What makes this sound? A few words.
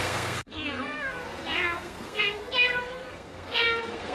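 waves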